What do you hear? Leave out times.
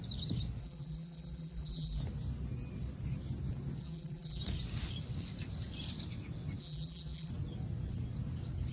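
Steady high-pitched insect chorus.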